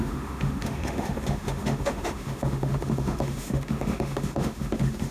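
Paintbrush dabbing and scratching on paper while painting with alcohol ink: quick irregular taps, some sharper ones in the second half, over a low hum.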